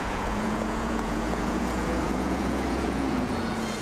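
Road traffic: a motor vehicle's engine runs past with a low rumble and a steady hum that fade about three and a half seconds in.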